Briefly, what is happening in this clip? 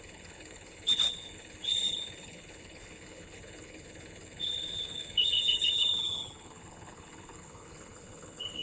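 Traffic policeman's whistle blown in blasts.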